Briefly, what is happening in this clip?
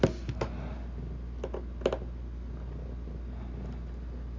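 Scattered small clicks and ticks of a precision screwdriver turning tiny screws into the metal bracket of an iPhone 6s display assembly.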